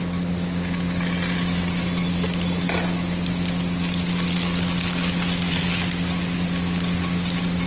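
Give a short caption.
Sealed plastic packets rustling and crinkling as they are handled and opened, over a steady low hum.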